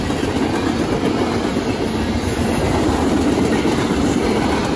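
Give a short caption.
Freight train of tank cars and refrigerated boxcars rolling past close by: steel wheels on rail making a steady rolling rattle, with a continual clicking of wheels over rail joints.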